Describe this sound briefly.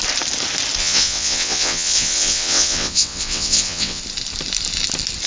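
A trench candle burning in a tin can, its flames crackling and hissing with many small, sharp pops.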